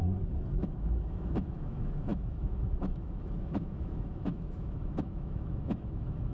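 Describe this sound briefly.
Car interior road noise on a wet motorway, a steady low rumble.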